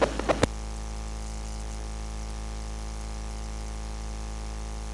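A few brief sounds end in a sharp click in the first second, then a steady electrical-sounding buzz runs on unchanged at an even pitch.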